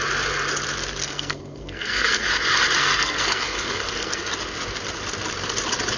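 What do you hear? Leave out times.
A person breathing in and out of a plastic bag held over the nose and mouth, rebreathing the same air, the plastic crinkling as the bag fills and empties. The breaths come in a slow rhythm.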